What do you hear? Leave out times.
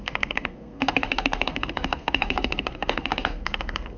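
Steady fast typing on a GMMK Pro with a polycarbonate plate and foam mod, lubed Cherry MX Black linear switches and thick PBT NP-profile keycaps: a dense clatter of keystrokes.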